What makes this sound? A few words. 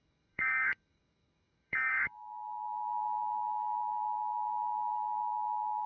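emergency alert tone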